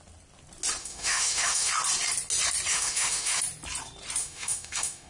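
Metal slotted spoon stirring and scraping thick pea-paste gravy around a metal kadhai, in irregular strokes starting about half a second in.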